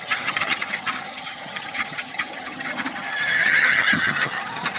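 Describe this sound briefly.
A harnessed pony trots on grass pulling a marathon carriage, its hoofbeats and the carriage's light rattle going on throughout.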